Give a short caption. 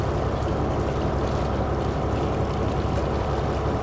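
A motorboat's engine running steadily underway.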